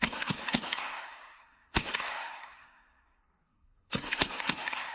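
Rifle shots from a scoped semi-automatic rifle, each with a long echoing tail: a quick string of three or four shots at the start, a single shot about two seconds in, and another rapid string of about four shots near the end.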